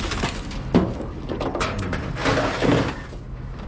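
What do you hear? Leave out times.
Scattered clanks, bangs and crashes of scrap metal being handled, over a vehicle engine running steadily.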